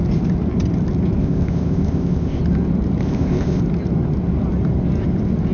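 A vehicle in motion: a loud, steady low rumble with a few faint clicks.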